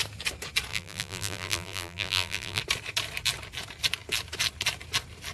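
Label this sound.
plastic bag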